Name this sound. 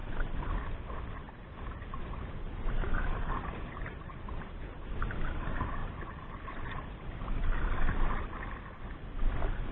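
canoe paddle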